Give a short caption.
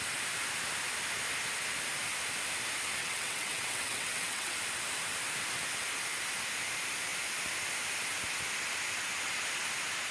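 Steady high-pitched hiss that does not change, with no other sound: the recording's own noise.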